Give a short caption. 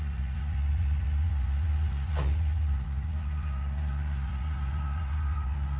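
Old John Deere 24A skid steer's engine running steadily under working load, its level rising and falling a little.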